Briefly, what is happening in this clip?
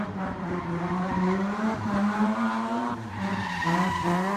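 Drift car's engine revving hard in long swells.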